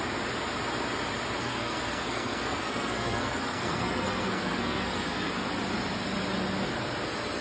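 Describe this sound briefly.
Vacuum hold-down system of a MultiCam 3000 CNC router running with a steady rushing noise while it holds a sheet to the table.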